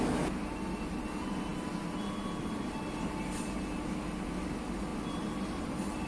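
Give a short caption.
Steady running noise of a passenger train.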